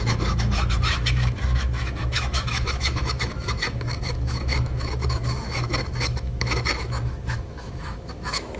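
Irregular scratchy rubbing as the nozzle of a tube of liquid glue is drawn along a headband and fingers press ribbon down onto it.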